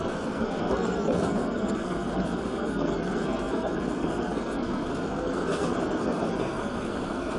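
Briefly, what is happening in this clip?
Toei 5300 series electric train running on the line, a steady rumble of wheels on rail heard from inside the front car.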